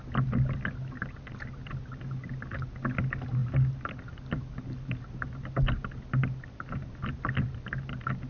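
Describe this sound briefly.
Kayak paddling on calm water: a steady, irregular patter of small paddle splashes and drips, with water lapping at the plastic hull close to the bow-mounted camera and a steady low hum beneath.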